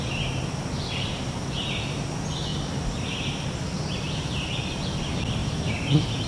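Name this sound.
animal calls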